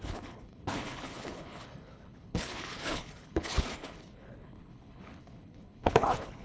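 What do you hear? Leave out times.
Bubble wrap and cardboard packaging crinkling and rustling as shock absorbers are unpacked from a box, in several separate bursts.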